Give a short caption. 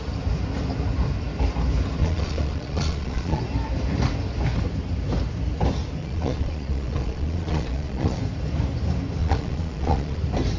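Train running along the track: a steady low rumble with irregular clicks and clacks of the wheels over the rails.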